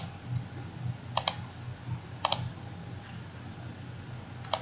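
Computer mouse clicking four times, each click heard as a quick pair, spaced one to two seconds apart.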